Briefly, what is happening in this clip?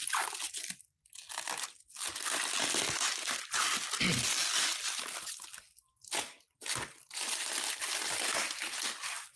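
Bubble wrap and plastic stretch film crinkling and rustling as they are pulled off by hand, in a run of bursts with a few short breaks.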